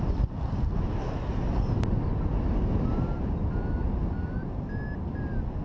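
Wind rushing over the microphone in flight under a paraglider. From about three seconds in, a paragliding variometer beeps in short tones about half a second apart, its pitch stepping up, which signals the glider climbing in lift. A single sharp click comes about two seconds in.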